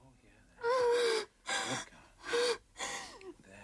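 A woman crying in gasping sobs: four loud, breathy sobs in quick succession, starting about a second in.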